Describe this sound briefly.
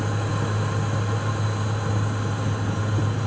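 Steady drone of a Cessna Citation Mustang's twin Pratt & Whitney PW615F turbofans heard inside the cockpit while the jet taxis, with a constant low hum as the loudest part.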